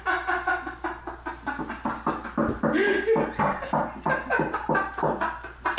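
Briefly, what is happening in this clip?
Two men laughing hard through mouthfuls of water, in short repeated bursts.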